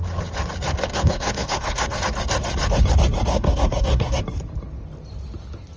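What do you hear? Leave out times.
A carrot being grated on a metal box grater: quick, even rasping strokes in two long bouts with a short pause between them.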